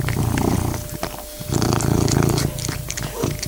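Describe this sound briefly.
Persian cat purring steadily while eating, with many small sharp clicks of chewing over the purr.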